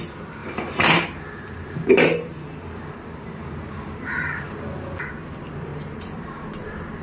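A crow cawing: two loud, harsh caws about a second apart, then two fainter ones.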